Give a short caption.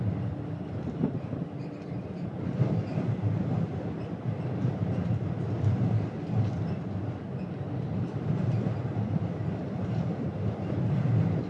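Steady low rumble heard on the deck of the car ferry Jumbo Ferry Aoi at sea: the drone of its engines and its passage through the water, rising and falling a little in loudness.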